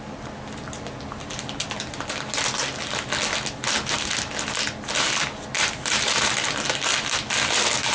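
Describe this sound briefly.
German shepherd puppy chewing and shaking a plastic snack bag, the bag crinkling and crackling.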